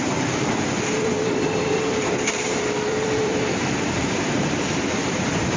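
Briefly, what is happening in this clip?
Plastic injection moulding machine and conveyor running: a loud, steady mechanical noise.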